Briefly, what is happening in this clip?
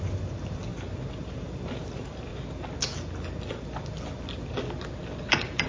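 A person chewing waffle fries close to the microphone, with irregular sharp crunches and wet mouth clicks.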